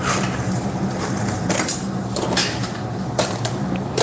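Iron bar and tongs clinking and scraping in the fire of a blacksmith's forge as the bar is set in to heat, with several sharp knocks, the loudest near the end, over a steady low hum.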